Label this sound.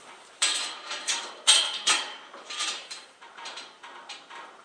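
clatter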